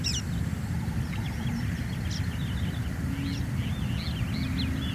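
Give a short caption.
Small birds chirping in short, scattered bursts of quick high calls over a steady low rumble.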